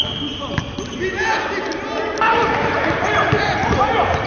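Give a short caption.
Basketballs bouncing on a hardwood court during practice drills, a run of sharp, irregular thuds, with players' voices calling out over them.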